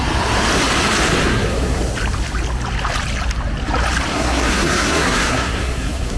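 Small waves washing up onto a sandy beach, surging twice, with a low wind rumble on the microphone.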